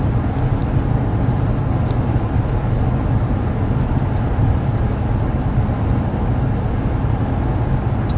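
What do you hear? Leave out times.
Steady low drone of road and engine noise inside the cab of a 2018 GMC Sierra 1500 with the 6.2-litre V8, cruising at highway speed while towing an 8,000 lb travel trailer.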